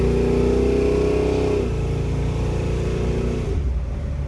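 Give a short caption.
SS496 Camaro's 496-cubic-inch big-block Chevrolet V8 pulling under acceleration, heard from inside the cabin.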